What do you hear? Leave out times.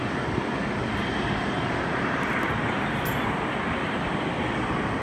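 Distant jet airliner landing.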